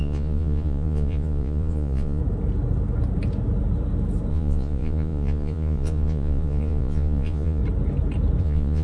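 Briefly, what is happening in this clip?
Steady low rumble inside a parked car's cabin, as of its engine idling, with faint scattered clicks and mouth sounds of someone eating soft-serve ice cream from a plastic spoon.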